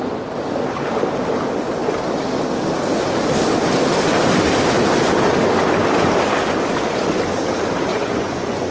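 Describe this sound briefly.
Surf breaking and washing in rough inlet water, with wind buffeting the microphone.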